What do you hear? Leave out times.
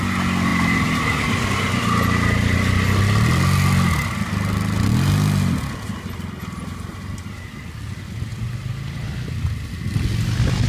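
ATV (quad bike) engine running.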